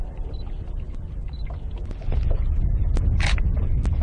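Steady low rumble, louder from about halfway, with a few sharp clicks of a DSLR camera's shutter firing as photos are taken.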